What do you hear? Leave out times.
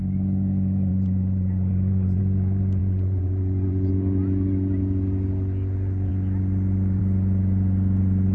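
A car engine idling steadily and loudly.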